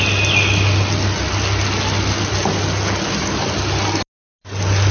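Pan of greens soup boiling in an open kadai, a steady bubbling hiss. It cuts out for a moment near the end.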